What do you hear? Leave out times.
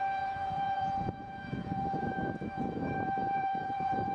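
Federal Signal 2001 electromechanical outdoor warning siren sounding a steady, ear-piercing single tone at full speed during a tornado siren test. Wind buffets the microphone, adding low rumbles underneath.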